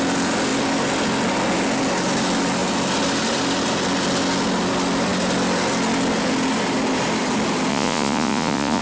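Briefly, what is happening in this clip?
Cub Cadet 1046 lawn tractor's engine and mower deck running steadily as it drives through dry fallen leaves, heard from the driver's seat.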